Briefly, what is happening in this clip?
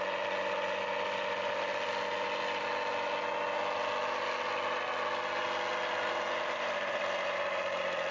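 Tatra 813 eight-wheel trial truck's diesel engine running hard under full load as it climbs a steep slope, revs dipping briefly a few times and picking straight back up.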